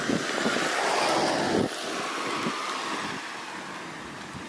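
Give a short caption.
An SUV driving past on a paved road.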